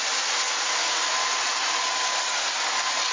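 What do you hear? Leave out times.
An angle grinder with a carving disc grinding out the hollow of a log.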